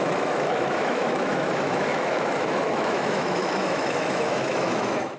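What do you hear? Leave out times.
RC scale mobile screening plant running.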